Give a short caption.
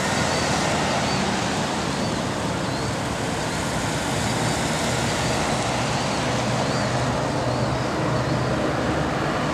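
Police cars driving slowly past one after another on a wet road.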